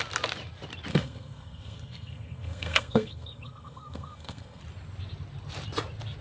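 Green bamboo culm being split lengthwise and pried open, its fibres giving sharp cracks and snaps several times as the halves come apart. Birds chirp faintly in the background.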